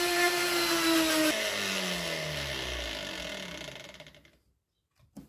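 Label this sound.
power tool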